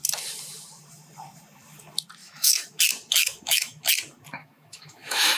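A 4 mm Allen tool turning small steel button-head bolts into a motorcycle clutch spring retainer plate: a run of light metallic clicks, about four a second, in the middle, then a short scrape near the end.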